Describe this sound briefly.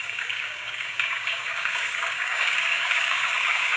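Chicken wings deep-frying in hot oil in a small pan.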